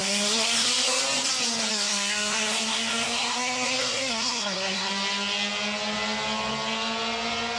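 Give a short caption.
Car engine accelerating hard on a quarter-mile drag pass.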